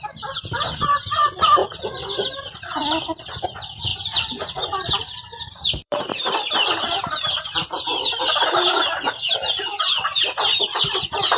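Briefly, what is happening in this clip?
Flock of native chickens clucking while feeding on vegetable leaves, over a dense, constant high peeping from many chicks.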